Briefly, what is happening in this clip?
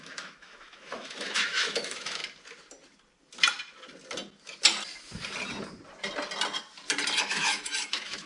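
Hands working a wire through a truck's engine bay: irregular rustling, scraping and small metallic clinks and knocks as the wire is pulled and fed into place.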